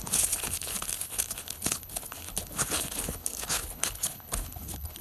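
Plastic wrappers and packets crinkling and rustling as hands handle bandage packets in a first-aid pouch, with irregular crackles throughout.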